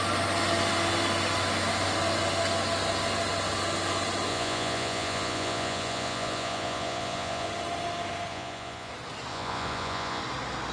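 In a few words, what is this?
truck engine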